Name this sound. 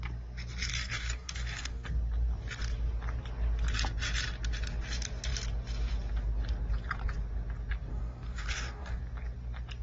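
cat eating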